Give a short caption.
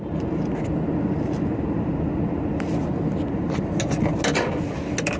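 A steady low hum throughout.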